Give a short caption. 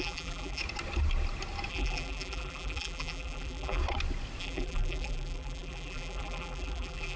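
Underwater sound through a camera housing: scattered sharp clicks and knocks.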